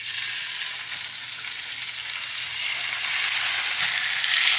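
Tilapia fillets sizzling in hot butter and olive oil in a stainless steel frying pan. The sizzle grows louder about halfway through as the fillets go into the fat.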